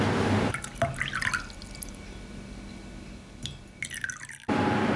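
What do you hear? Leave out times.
Water poured from a glass carafe into a ceramic mug, close to the microphone.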